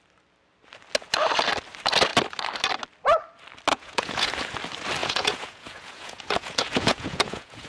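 A dog running through forest undergrowth, with brush and branches scraping and rustling against its harness camera. The sound drops almost to nothing for about a second near the start. About three seconds in there is one short, rising dog bark.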